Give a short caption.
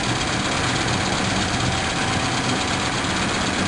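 The miniature locomotive's diesel engine runs under load, heard close up from the train while it moves, as a loud, steady mix of engine rumble and rushing noise.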